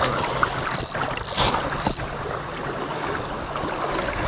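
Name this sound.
fishing reel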